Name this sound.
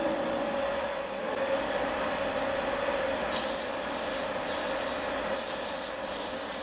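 wood lathe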